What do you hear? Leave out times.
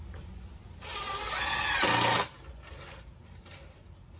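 Cordless drill driving a screw into wood.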